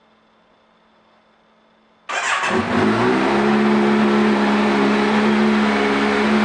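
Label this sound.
motorcycle engine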